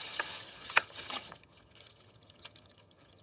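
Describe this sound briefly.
Thin plastic shopping bags rustling and crinkling as they are handled and pulled open.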